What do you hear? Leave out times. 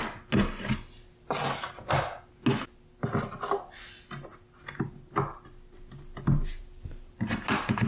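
Cardboard jigsaw puzzle pieces being handled: fingers slide and rub pieces across the board and press them into place, giving irregular soft clicks and scrapes with short pauses.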